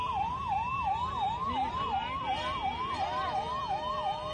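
Ambulance siren sweeping rapidly up and down, about three cycles a second, over a low rumble. The siren stops near the end.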